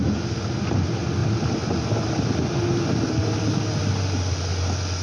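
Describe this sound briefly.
Komatsu PC200 hydraulic excavator's diesel engine running under load as it digs and shifts river stones, its note rising and falling with the work of the hydraulics, with a few knocks of stone against the bucket. Rushing shallow river water runs underneath.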